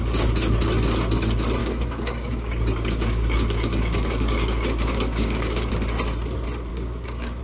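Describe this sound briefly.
Komatsu PC60-7 mini excavator's diesel engine running steadily.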